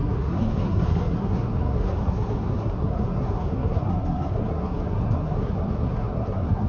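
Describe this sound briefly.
Inside a moving city bus: steady engine and road rumble with a faint steady whine.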